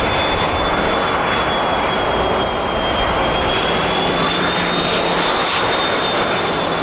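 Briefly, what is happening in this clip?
Airbus A330-300's twin General Electric CF6-80E1 turbofans on landing approach: a steady, loud jet roar with a thin high-pitched whine that wavers slightly.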